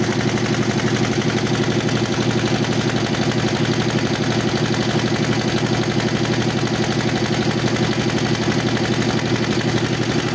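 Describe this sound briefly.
Stationary diesel engine driving a tubewell pump by a flat belt, running steadily at constant speed with a fast, even knocking beat.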